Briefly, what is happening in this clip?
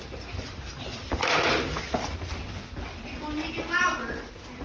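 Indistinct voices, a child's among them.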